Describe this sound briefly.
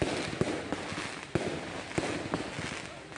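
Aerial fireworks bursting overhead.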